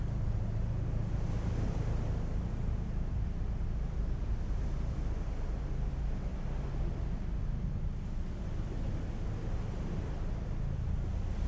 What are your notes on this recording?
sounds of the Baltic shore with almost continuous ship and air traffic